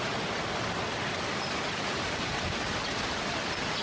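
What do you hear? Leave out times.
Baya weaver giving short, high chirps in quick clusters of two to five, over a steady hiss.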